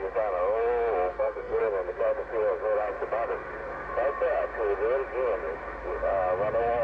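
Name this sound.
radio transceiver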